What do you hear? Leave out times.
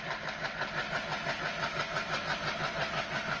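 WDG 3A diesel-electric locomotive, with an ALCO-design 16-cylinder engine, running under power as it approaches and passes with a fast, regular throb.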